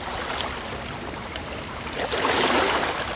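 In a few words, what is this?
sea waves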